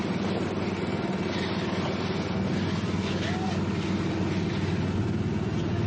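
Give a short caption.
Small engine of a guide-railed ride car running steadily under way, heard from the driver's seat, with a low, even hum.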